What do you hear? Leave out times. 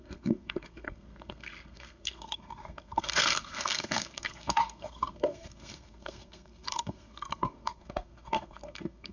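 Close-miked crunching and chewing of Orion's candy cigarettes, chalky pressed-sugar sticks, in many sharp separate bites.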